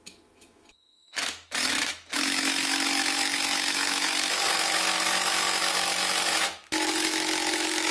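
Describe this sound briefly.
A power tool spins the centre screw of a bolt-on hub puller, pulling the rusted brake drum and hub off the axle spindle. It gives two short blips.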